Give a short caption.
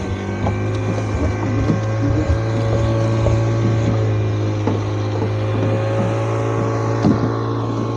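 Outboard motor on a small fishing boat running steadily.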